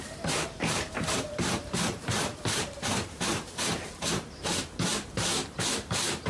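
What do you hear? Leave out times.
A stiff brush scrubbed back and forth over a car headliner board, scouring off the old deteriorated foam backing.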